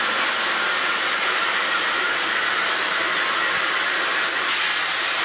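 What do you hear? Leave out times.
Steam locomotive (Royal Hudson 4-6-4 no. 2860) hissing steadily and loudly, heard from inside the cab.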